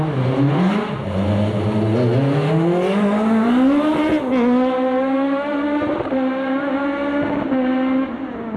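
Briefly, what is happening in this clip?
Peugeot 306 Maxi kit car's naturally aspirated 2.0-litre four-cylinder rally engine running at high revs, with small steps in pitch as it shifts.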